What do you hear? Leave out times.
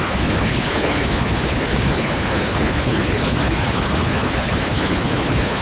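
Steady, even rushing of a waterfall pouring into its pool, with no change.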